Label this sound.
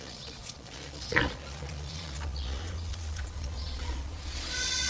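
piglet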